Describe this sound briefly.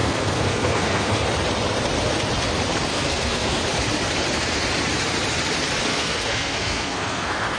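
Rainwater runoff rushing over sandstone rocks as a small seasonal waterfall: a steady rushing noise whose tone shifts a couple of times.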